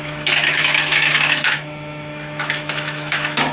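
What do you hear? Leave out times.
Plastic marble run at work: the electric marble launcher hums steadily while a marble clicks and clatters along the plastic tracks.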